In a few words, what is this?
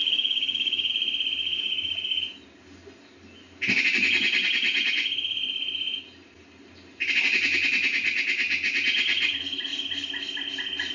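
insect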